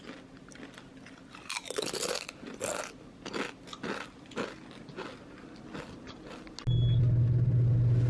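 Someone biting into and chewing crisp sweet potato chips: a run of loud crunches about one and a half seconds in, then slower, spaced crunches of chewing. About six and a half seconds in this cuts off abruptly and gives way to a loud, steady low rumble.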